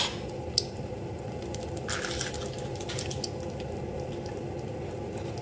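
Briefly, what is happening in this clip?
Egg frying in a pan, the oil spitting in faint scattered ticks over a steady low hum.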